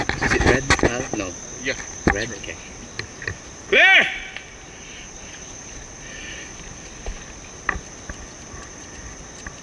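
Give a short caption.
A steady high drone of insects in the woods runs throughout.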